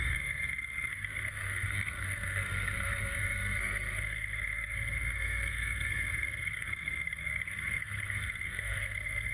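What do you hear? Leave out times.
Motorcycle engine running at low speed, heard from a camera mounted on the bike.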